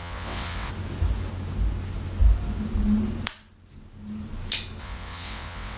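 S. T. Dupont Ligne 1 silver-plated lighter's hinged lid clicking shut, then flicked open about a second later with a sharp, ringing metallic ping. Soft handling rustle from the gloved fingers comes before the strokes.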